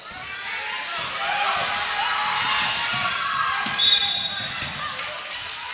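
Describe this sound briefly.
A basketball being dribbled on a hardwood gym floor, with sneaker squeaks and spectator voices echoing in the hall.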